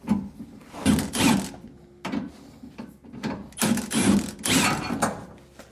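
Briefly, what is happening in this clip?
Cordless impact wrench hammering in a string of short bursts as the trigger is pulled again and again, undoing the nut on the lower mounting bolt of a Ford F-150 rear shock absorber.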